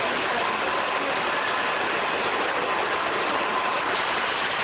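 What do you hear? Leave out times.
Emmeti MT582 can depalletizer and its can conveyor running: a steady, dense mechanical clatter and hiss.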